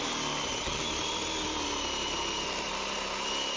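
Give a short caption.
Cordless power tool's electric motor running continuously as it cuts brush.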